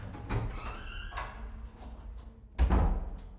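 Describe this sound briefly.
A key working a front-door lock.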